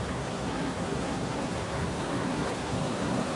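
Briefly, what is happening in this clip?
Amnicon River waterfalls running fast and high.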